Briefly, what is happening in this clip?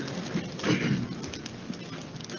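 Chairs and clothing rustling as a roomful of people sit back down, with scattered clicks and knocks and a couple of louder shuffles.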